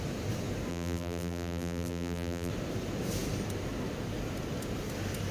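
Eastman Automation industrial sewing machine running steadily as it stitches binding tape along a fabric edge, over the constant machine din of a garment factory floor.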